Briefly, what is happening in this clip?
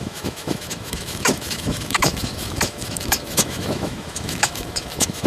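Paracord being wrapped and pulled tight around wooden poles while a lashing knot is tied.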